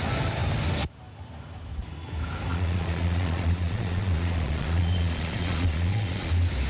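Heavy rain on a flooded street, with a loud low rumble under the hiss of the rain. The sound drops sharply just after half a second in, then builds back up over the next couple of seconds.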